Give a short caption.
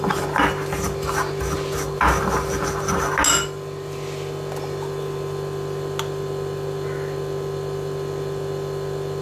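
A steel spoon stirring and scraping a thick paste of crushed leaves, coffee and honey in a glass bowl, clinking against the glass.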